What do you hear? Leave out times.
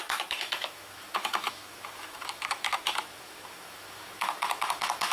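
Keystrokes on an AKKO 3084 mechanical keyboard with Cherry MX Brown Silent switches: fast runs of typing clicks with short pauses between them.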